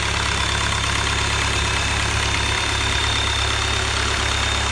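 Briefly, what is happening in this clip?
VW AAZ 1.9-litre four-cylinder turbo-diesel engine, run bare on a test stand.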